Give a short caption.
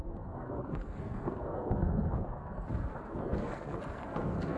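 Wind buffeting the microphone over water rushing and splashing around a fishing kayak's hull as it is paddled out through surf, with the occasional sharper splash.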